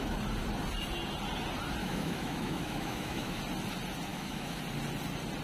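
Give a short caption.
Steady hiss of high-pressure water jets spraying a tractor and backhoe during a wash, with a low hum underneath.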